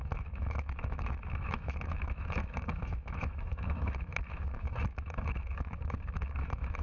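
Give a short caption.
Mountain bike riding fast down a rough dirt trail, heard from a handlebar-mounted camera: a steady low rumble of wind on the microphone with a constant rattle of small knocks from the bike and tyres over the ground.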